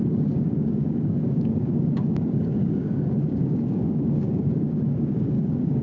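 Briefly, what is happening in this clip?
Steady, loud jet engine and rolling noise heard inside an airliner's cabin as it moves along the ground on the taxiway and runway; the uploader takes the airliner for an Airbus A340-300.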